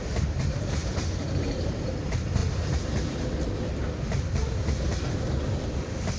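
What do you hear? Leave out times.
Freight train of steel coal hopper wagons rolling past close by, the wheels clattering over the rail joints in a steady run of clicks.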